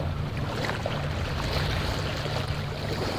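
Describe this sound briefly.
Water rushing and splashing along a sailboat's hull as it moves through choppy sea, with a steady low hum underneath.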